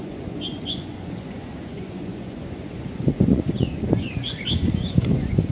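Small birds chirping: two short chirps about a second in, then a quicker run of chirps in the second half, over a low rumble that is the loudest sound in the second half.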